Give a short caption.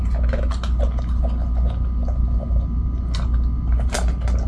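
A Jindo dog eating dry kibble from a stainless steel bowl: irregular crunching and chewing, with sharp clicks of kibble and muzzle against the metal.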